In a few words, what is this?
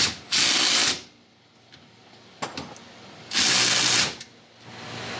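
power tool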